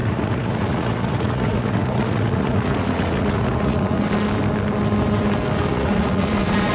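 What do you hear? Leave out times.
Small multirotor drone's propellers buzzing steadily as it hovers.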